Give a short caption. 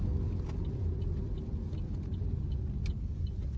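Road vehicle driving, heard from inside the cabin: a steady low rumble of engine and tyres on wet pavement.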